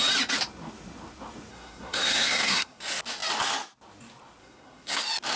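Drill bit boring into a pine 2x4, heard as a few short scraping bursts of the bit cutting wood, with near silence between them.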